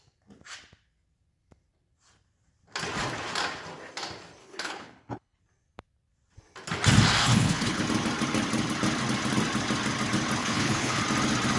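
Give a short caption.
1940 Harley-Davidson UH 80-cubic-inch flathead V-twin being kick-started cold on choke with the spark at full retard. A few kicks give short knocks and a brief burst of noise.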